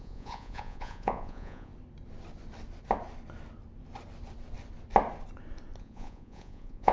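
Hedley & Bennett chef's knife slicing into a halved onion on a wooden cutting board: about six short, crisp cuts, roughly two seconds apart. The blade goes through cleanly without crushing, the sign of a sharp edge.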